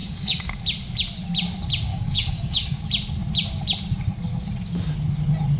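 A bird calling over and over in short falling chirps, about two and a half a second, stopping a little after four seconds in. Under it runs a steady low rumble from the moving electric wheelchair, and a single click comes near the end.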